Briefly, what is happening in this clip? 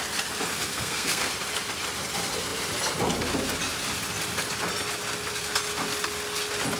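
Industrial scrap-metal shredder running: a dense, continuous clatter and rattle of steel scrap being torn up, over a steady hum.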